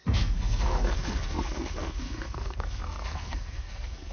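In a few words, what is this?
jaguar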